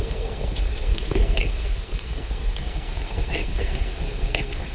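Muffled underwater sound through a camera housing: a low rumble of moving water with scattered small clicks and crackles.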